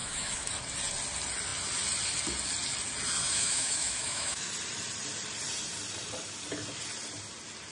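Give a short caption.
Onions and blended tomato sizzling in an aluminium pot while being stirred with a wooden spatula.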